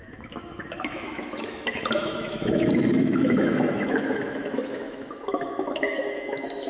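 Underwater air bubbles from a tire pump, heard through a hydrophone: a surge of bubbling with many short ringing plinks, loudest about two and a half to four seconds in and then thinning out, with added reverb.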